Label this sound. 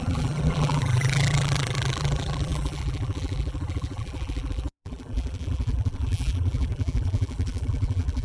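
ATV engine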